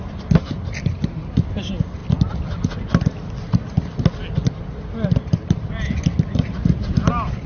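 Footballs being kicked in a passing drill on grass: repeated sharp thuds of boots striking the ball at uneven intervals, with players' short shouted calls in between.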